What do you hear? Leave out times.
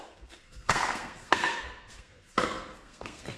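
A pickleball rally.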